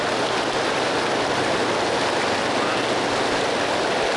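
Fast, rocky mountain river rushing steadily over stones.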